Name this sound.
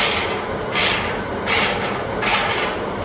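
ratchet wrench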